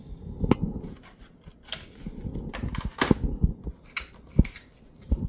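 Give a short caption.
Unboxing handling noise: a black plastic parts tray and paper inserts picked up, moved and set down on a wooden table, giving a string of irregular clicks and knocks.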